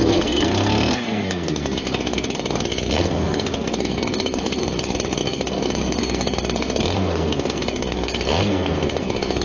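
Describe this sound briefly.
Farmertec 288 two-stroke chainsaw catching and running steadily, its engine speed briefly rising and falling several times.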